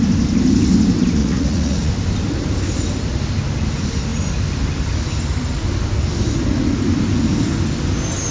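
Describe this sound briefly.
Outdoor background.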